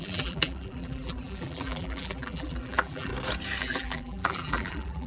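Cardboard and card stock rubbing and sliding as cards are worked out of a printed cardboard sleeve, with a sharp tap about half a second in and another about two and a half seconds in.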